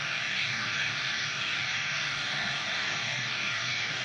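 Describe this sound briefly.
Electric guitar drone and feedback through Orange amplifier stacks: a loud, steady wall of distorted noise with no beat.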